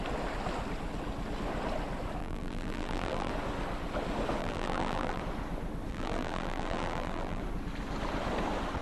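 Small waves washing onto a sandy fjord beach, with wind on the microphone, swelling and easing every couple of seconds. The sound cuts out briefly near the end.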